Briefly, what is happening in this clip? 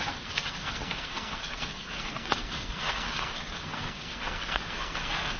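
Bicycle tyres rolling over dry fallen leaves on a dirt trail, a continuous crackling rustle with a low rumble underneath.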